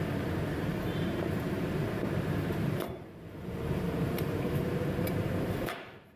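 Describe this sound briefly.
A chef's knife cutting a zucchini into rounds on a plastic cutting board.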